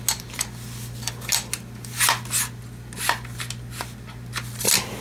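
Handling noise from a SIG Sauer MPX pistol being worked by hand and lifted out of its foam-lined box: a string of irregular light clicks and taps, a few of them sharper and louder.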